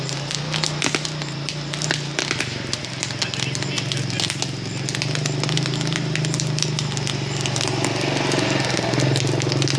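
Honda 400 quad's single-cylinder engine idling steadily, a little louder in the second half, with a campfire crackling and popping over it.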